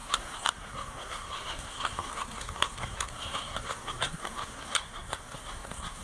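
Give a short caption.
Close-up chewing of a mouthful of dry white sesame seeds: a dense, continuous crackle of small crunches, with sharper clicks here and there.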